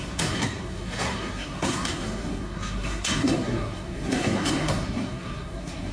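RFID tag encoding and inspection machine running, its mechanism clicking and clacking repeatedly at an uneven pace as tags are fed and encoded one after another, with a few louder knocks.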